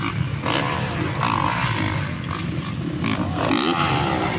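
Motocross dirt bike engines revving on the track, their pitch rising and falling several times, loudest near the end.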